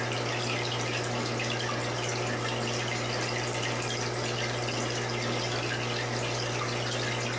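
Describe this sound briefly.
Reef aquarium's circulating water trickling and dripping steadily over a low, constant hum.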